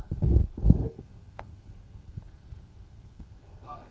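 A dog and a cat play-fighting: a few loud, low, rough huffs or thumps in the first second, then quieter scuffling, with a short pitched vocal sound near the end.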